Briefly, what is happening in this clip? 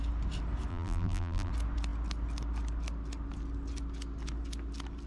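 Fish being scaled.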